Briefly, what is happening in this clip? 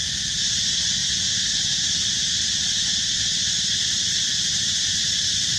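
A steady, loud, high-pitched drone of an insect chorus.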